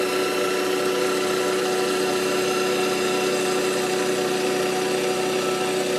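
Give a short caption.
Mini rice combine harvester's engine running steadily as the machine cuts standing rice.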